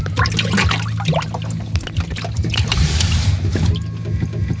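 Water splashing and pouring in a boat's livewell, churned by the inflow from its inlet nozzle, with the fish stirring it. Irregular splashes for the first few seconds ease into a steadier rushing, over a low steady hum.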